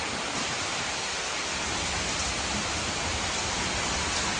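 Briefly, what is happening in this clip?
Heavy storm rain pouring steadily onto a paved courtyard: a dense, even hiss.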